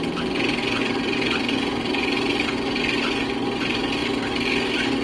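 8mm film projector running: a steady mechanical whir with a light, regular ticking.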